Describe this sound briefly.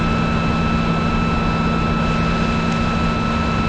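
Steady hum and hiss of background noise on the recording line.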